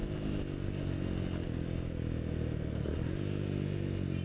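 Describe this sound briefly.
Motorcycle engine and exhaust under way, its pitch climbing with the throttle and dropping back again and again as the rider shifts and rolls off.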